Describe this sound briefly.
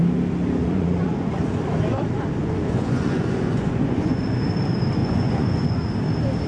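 Street traffic noise from slow-moving cars and motorbikes, a steady low rumble of engines.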